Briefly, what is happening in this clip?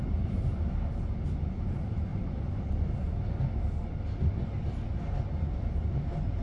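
Steady interior rumble of a Class 156 diesel multiple unit in motion: its underfloor diesel engine and the wheels running on the rails, heard from inside the passenger saloon.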